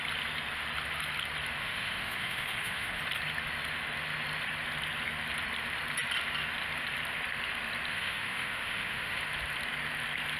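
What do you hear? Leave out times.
Water from a garden hose running steadily into a plastic watering can, an even splashing hiss with scattered small drip ticks.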